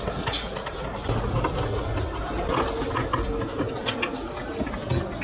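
Screwdriver working small screws out of the plastic battery bracket inside a Bluetooth speaker's housing: scattered light clicks and ticks, with a handful of sharper clicks in the second half.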